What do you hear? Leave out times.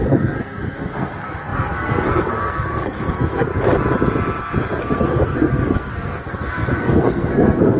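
Flute kite's bamboo flutes (sáo diều) humming several steady tones together in a strong wind, over wind buffeting the microphone in gusts.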